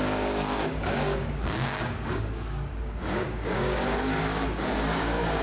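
Son-uva Digger monster truck's supercharged V8 revving hard, its pitch climbing and dropping again and again as the truck spins in the dirt.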